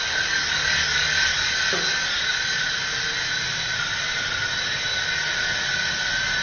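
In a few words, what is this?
toy helicopter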